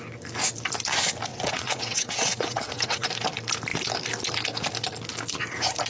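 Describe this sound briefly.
Close-miked biting and chewing of crisp-edged luncheon meat slices dipped in thick cheese sauce.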